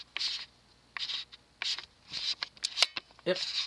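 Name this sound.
rustling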